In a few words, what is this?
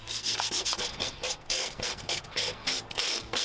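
sandpaper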